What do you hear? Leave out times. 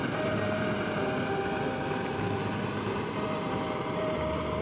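Portable gas stove burner running with a steady hissing roar.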